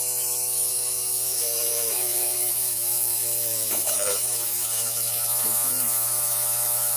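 Small 12-volt brushed DC motor running steadily, spinning a homemade mini water pump through a rubber-tube coupling: a steady electric hum with a whine.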